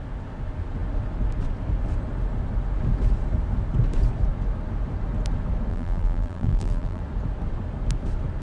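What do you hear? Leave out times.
Car cabin noise while driving.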